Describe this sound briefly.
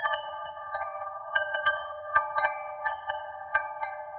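Wind chimes ringing, struck at irregular moments, with many clear tones overlapping and ringing on.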